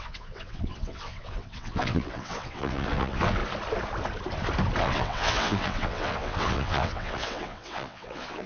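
Wind buffeting the microphone, with sea water sloshing against a small outrigger boat's hull; it eases a little near the end.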